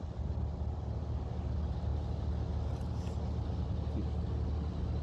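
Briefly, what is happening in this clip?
Steady low rumble of an idling engine, like a nearby truck or other vehicle, with a few faint clicks.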